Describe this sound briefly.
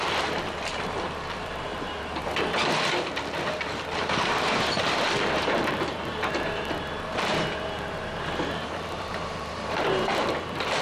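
Komatsu hydraulic excavator running steadily while its bucket crushes and breaks up a pile of wooden house-demolition debris.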